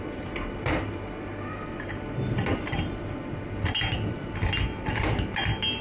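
Kitchenware clinking and knocking as a ceramic mug with a metal tea-infuser basket and an enamel pan are handled on a glass cooktop: one sharp knock about a second in, then a run of clinks with brief ringing from about two and a half seconds on.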